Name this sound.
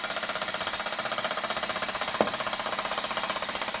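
jackhammer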